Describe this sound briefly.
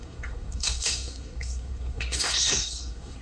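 Close-miked wet mouth sounds of eating steamed blue crab meat: a few short smacks and sucks.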